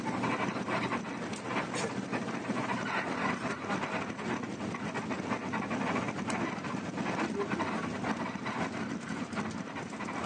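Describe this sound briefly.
Intercity coach heard from inside the cabin while driving: steady engine and road noise, with frequent small rattles and knocks from the body and fittings.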